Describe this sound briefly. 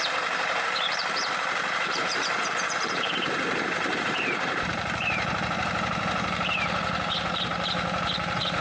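Tractor running steadily while it ploughs.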